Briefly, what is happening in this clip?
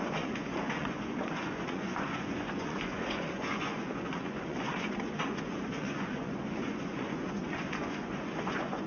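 A crowd of people walking together, a steady dense patter of many footsteps with no one speaking.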